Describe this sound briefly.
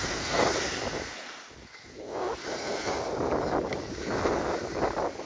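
Skis sliding and scraping over tracked snow on a downhill run, with wind rushing over the microphone.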